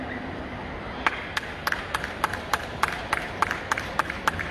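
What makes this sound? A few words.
clapping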